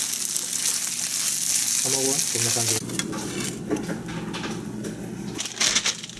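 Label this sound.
frying food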